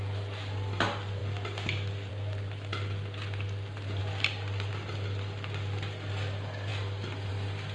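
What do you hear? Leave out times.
Popcorn popping in hot oil and salt in a pan: a steady frying sizzle with scattered sharp pops, thinning out as the batch is nearly done.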